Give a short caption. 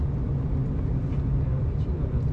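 Steady in-cabin drone of a Bombardier CRJ1000 in the climb after take-off: the rear-mounted turbofan engines and the airflow over the fuselage heard from inside, a constant low rumble.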